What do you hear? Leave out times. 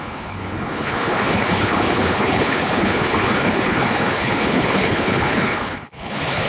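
Shallow stream rushing over stones.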